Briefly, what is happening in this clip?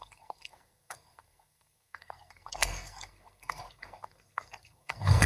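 Young macaque monkeys biting and chewing broccoli florets, crunching in about six short bouts with quiet gaps between.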